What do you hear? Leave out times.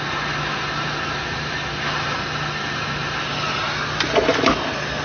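Hot-air rework station's heat gun blowing, its fan giving a steady hum with a faint whine, shrinking heat-shrink tubing over a crimped wire connector.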